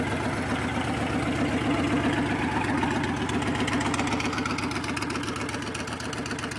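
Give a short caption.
2010 Honda Fury's 1312 cc V-twin idling steadily through an aftermarket Viper II exhaust, with only slight swells in level.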